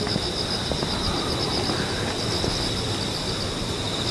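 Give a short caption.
Night insects chirring steadily in a high, fast-pulsing drone.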